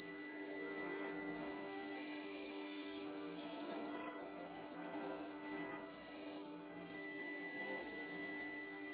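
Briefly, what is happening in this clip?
Induction hardening and quenching line for knife plates running. It gives a steady high-pitched whine from the induction coils and power supply, over a lower steady hum.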